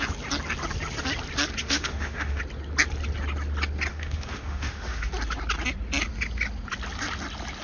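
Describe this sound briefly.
A flock of ducks quacking, many short calls overlapping without a break, over a steady low rumble.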